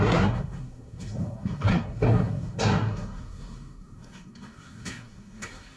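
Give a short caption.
Workshop knocks and clatter from brake-bleeding work on a car.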